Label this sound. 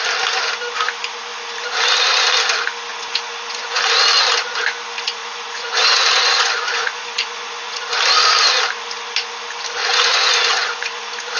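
sewing machine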